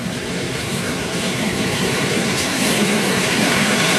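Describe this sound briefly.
Steady low machine hum, like an engine running at idle, growing slowly louder.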